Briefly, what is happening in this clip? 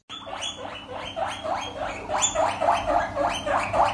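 A pug puppy chews faintly on a cloth bundle.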